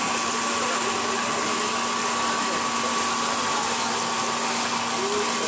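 Steady rushing noise with a constant low hum underneath, from the water park's pumps and water running through the pool and slides. It holds level throughout, with faint distant voices over it.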